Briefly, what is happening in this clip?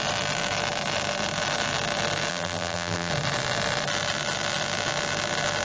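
CO2 galvo laser cutting machine running a paper-cutting job, a steady machine hum with a constant tone.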